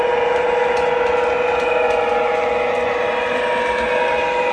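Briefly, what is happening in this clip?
Model OO-gauge Class 92 electric locomotive hauling sleeper coaches round a layout, running with a steady whine and light mechanical clatter of the running gear.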